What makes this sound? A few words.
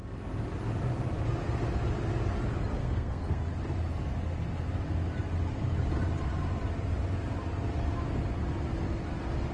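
bus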